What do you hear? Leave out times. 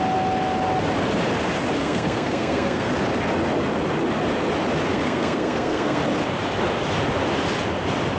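Autorack freight cars rolling past, a steady rumble and clatter of steel wheels over rail joints.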